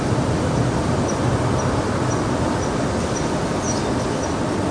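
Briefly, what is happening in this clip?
Outdoor ambience.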